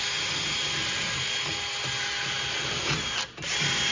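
Aerosol brake cleaner spraying onto a new brake rotor in a long, steady hiss, with one short break about three and a half seconds in. It is washing off the oil that new rotors are packed with to stop rust, which would otherwise contaminate the brake pads.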